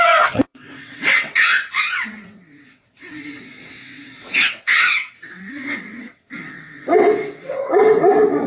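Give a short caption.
A small puppy yapping in short, high yips and whimpers, a few at a time.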